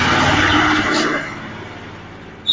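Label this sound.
vehicle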